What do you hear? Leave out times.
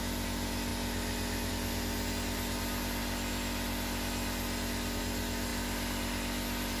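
Machine polisher with a small pad running steadily on a car's painted tailgate, polishing out swirls and sanding marks.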